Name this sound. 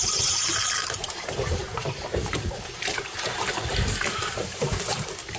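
fishing reel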